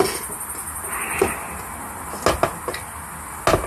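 Wooden chopsticks clicking against a thin aluminium ramen pot as noodles are picked out: several sharp, irregular clicks, two of them louder than the rest. Insects chirr steadily in the background.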